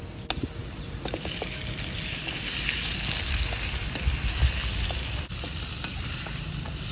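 Pieces of pigeon meat sizzling as they fry in hot oil in a steel wok over a wood fire, stirred with chopsticks. A few sharp taps come about half a second in, then the sizzle builds and stays loud.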